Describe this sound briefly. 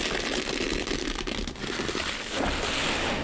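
Soap-soaked bath sponges squeezed and scrubbed by rubber-gloved hands in sudsy water: wet squelching and crackling foam in a series of uneven squeezes, some louder than others.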